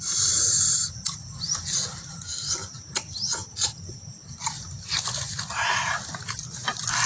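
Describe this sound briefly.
A person eating by hand.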